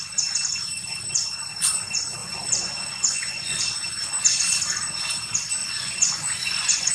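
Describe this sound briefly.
Outdoor ambience of insects and birds.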